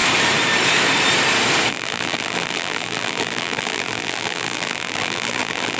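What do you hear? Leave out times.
Automatic silk reeling machine running: a steady, dense mechanical clatter from its rows of turning reels and thread guides.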